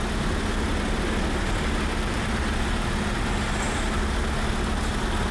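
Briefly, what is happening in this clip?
Steady low engine rumble with a constant low hum, typical of a vehicle idling close to the phone's microphone.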